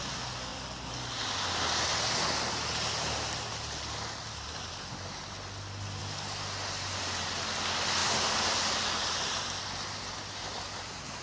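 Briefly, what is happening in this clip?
Small waves washing up on a sandy beach.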